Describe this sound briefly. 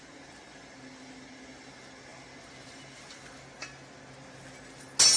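Steel baling wire being threaded around a compressed bale in a vertical baler.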